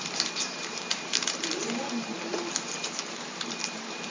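A sheet of paper rustling and crinkling as it is folded by hand, a run of small dry crackles with one sharper crackle about a second in.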